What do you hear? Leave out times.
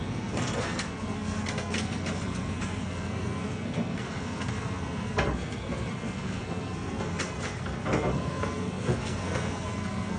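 Hitachi hydraulic excavator's diesel engine running steadily under load, with a steady high whine, while it tears into a house; breaking wood and debris crack and crash about half a dozen times.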